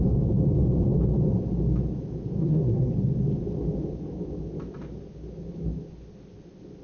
STE-050-quiet rumble thunder
Live recording of a thunderstorm with a long rumble.
recording, rumble, Thunder